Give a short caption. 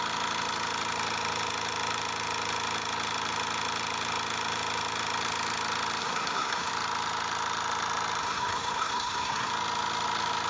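Mamod SE3 twin-cylinder toy steam engine running steadily under steam, a rapid even chuffing and knocking that sounds like a diesel motor at idle, with a steady high tone over it.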